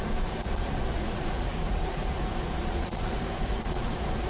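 Three computer mouse clicks, each a quick double tick of press and release: one about half a second in, then two close together around three and four seconds in, over a faint steady room hum.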